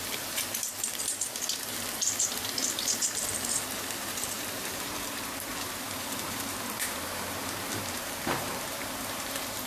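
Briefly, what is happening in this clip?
Beef and sliced onions sizzling steadily in a hot frying pan, with wooden chopsticks ticking and scraping against the pan as the food is stirred.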